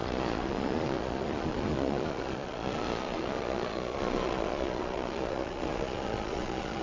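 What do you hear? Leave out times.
London Underground Central line train (1992 stock) pulling into the platform: a loud, steady rumble of wheels on rail, with a whine that slowly falls in pitch as the train brakes.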